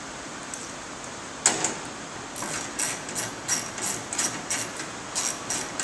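Socket ratchet clicking in quick, uneven strokes as M8 bolts are tightened into a TV's back. A sharp metal knock about one and a half seconds in comes just before the clicking starts.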